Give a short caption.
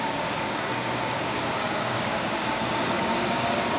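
Elevated Berlin S-Bahn electric train running along a viaduct: a steady rushing rumble that grows slowly louder.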